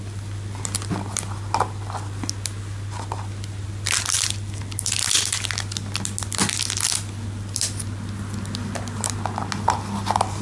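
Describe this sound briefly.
Handling noise of hands moving yarn-covered cardboard cone trees: scattered rustling and crinkling.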